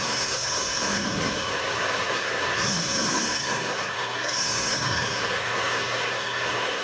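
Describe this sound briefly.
Milling machine running.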